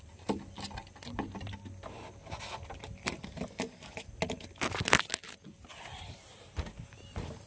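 Scattered light taps and knocks on a wooden deck as a small bluegill is hauled up on a handline and landed, with some handling noise.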